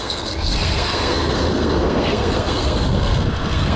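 Wind buffeting the microphone on an open beach, a heavy low rumble over the wash of the surf, with a faint steady high-pitched whine running underneath.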